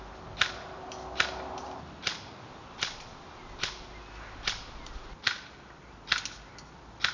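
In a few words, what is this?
airsoft rifle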